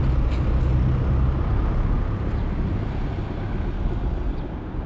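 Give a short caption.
Outdoor street ambience: a steady low rumble of road traffic.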